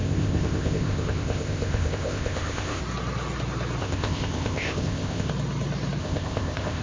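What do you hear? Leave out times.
2002 Chevy Silverado 1500 engine running with a steady low hum, and a few faint ticks scattered over it. The truck's drivetrain has a clicking noise that is put down to a bad universal joint.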